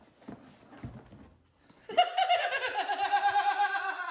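Cardboard box and packaging handled and rustled, then about two seconds in a woman breaks into a long, high-pitched, pulsing laugh.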